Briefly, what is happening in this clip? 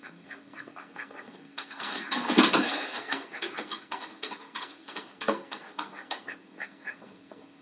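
Felt-tip marker pen scratching across paper on a clipboard in many short, quick strokes.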